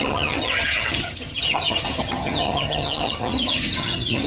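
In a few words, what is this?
chicken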